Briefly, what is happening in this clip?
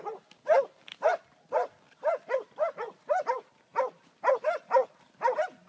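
Hunting dog bay-barking at wild boar.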